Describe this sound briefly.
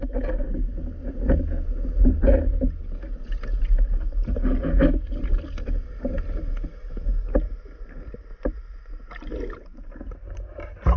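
Water splashing and sloshing with irregular knocks over a heavy low rumble, as someone moves through water while spearfishing.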